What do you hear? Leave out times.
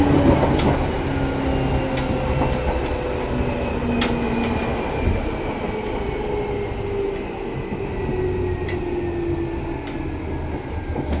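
Seibu 2000-series electric train heard from inside the car: traction motor whine falling slowly in pitch as the train slows, over steady wheel-and-rail rumble with a few sharp clacks. The running noise eases off gradually.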